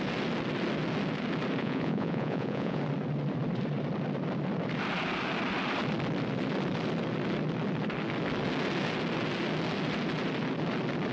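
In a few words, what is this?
roar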